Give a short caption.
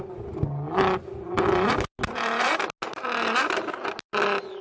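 Nissan GT-R's twin-turbo V6 being revved while parked, the exhaust note rising and falling repeatedly, with many brief breaks in the sound.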